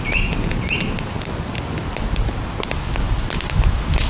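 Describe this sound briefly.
Irregular sharp taps of water dripping onto leaves and leaf litter in wet woodland. A small bird calls a few times in short series of high chirps.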